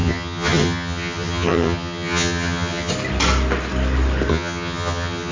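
Toy packaging being pulled and pried at by hand: irregular sharp clicks and snaps, about seven in all, over a steady low hum. A tight-fitting piece is being worked loose.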